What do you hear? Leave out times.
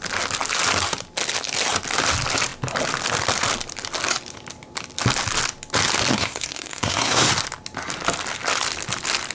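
Clear plastic wrappers on bakery buns crinkling in irregular bursts as hands move the wrapped buns about in a cardboard box.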